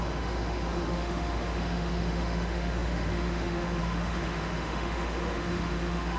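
Steady hum and whir of a Toronto subway car's air conditioning and onboard equipment while the train stands at a station with its doors open, heard from inside the car: an even rush with a few constant tones underneath.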